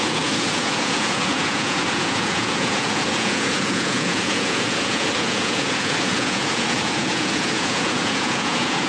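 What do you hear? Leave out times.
A rocky mountain stream rushing, a steady even wash of water noise.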